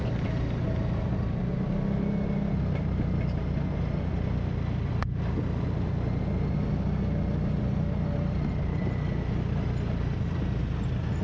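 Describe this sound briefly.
Engine of an off-road vehicle running while driving along a dirt track, heard close from on board.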